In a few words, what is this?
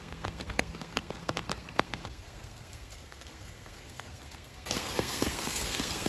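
rain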